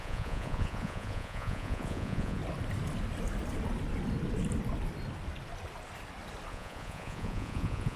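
Shallow river running and rippling over a stony riffle, a steady wash of water. Low gusts of wind on the microphone rumble under it, strongest near the end.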